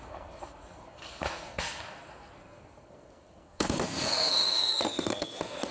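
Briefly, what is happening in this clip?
Aerial fireworks shells bursting.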